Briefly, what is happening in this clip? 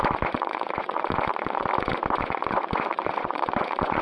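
JJRC Q76 4WD RC stunt car's small electric motors and gearboxes whirring steadily as it drives over rough concrete, with constant clicking and rattling, picked up by a camera mounted on the car itself.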